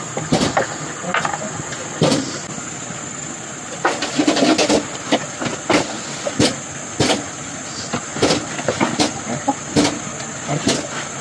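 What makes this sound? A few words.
chicken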